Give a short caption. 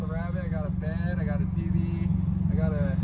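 A box truck's engine idling steadily, with faint voices over it.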